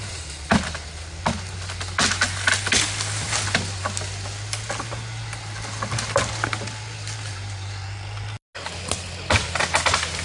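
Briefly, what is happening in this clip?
Repeated chopping strokes on wood.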